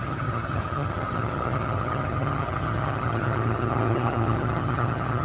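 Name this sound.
helicopter tug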